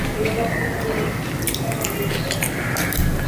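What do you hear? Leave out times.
Close-up wet eating sounds: chewing and lip-smacking on fried rice eaten by hand.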